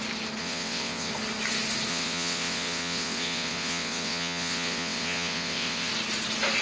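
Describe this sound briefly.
Food frying in hot oil in a pan on a gas stove, a steady sizzle.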